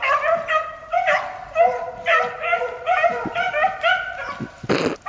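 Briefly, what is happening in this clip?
A pack of beagles baying while running a rabbit's scent trail.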